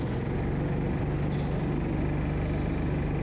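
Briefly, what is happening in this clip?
Go-kart engine running hard, heard close up from the driver's seat, its pitch dropping off and picking up again as the kart goes through the corners. Short high squeals, several times, as the tyres slide on the smooth track floor in the turns.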